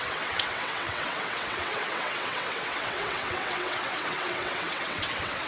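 Steady rain falling onto standing floodwater, an even hiss of drops hitting the water's surface, with one sharper drop tick about half a second in.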